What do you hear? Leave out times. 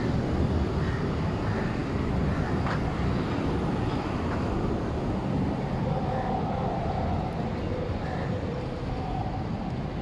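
Steady street traffic noise from motor vehicles, the engines of motor scooters, auto-rickshaws and cars passing on the road, with faint voices now and then.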